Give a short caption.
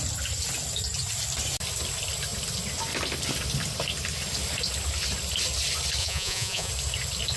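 Running water trickling and splashing, as from a tap, with small knocks now and then. The sound changes abruptly a few times.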